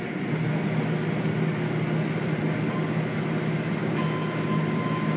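Automatic car wash equipment running over a car, a steady mechanical hum with hiss. About four seconds in, a thin steady tone and more hiss come in.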